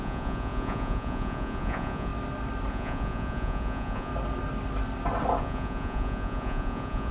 Sound effects > Objects / House appliances
Our dryer doing its job.
appliance, clothes, dryer, laundry, washing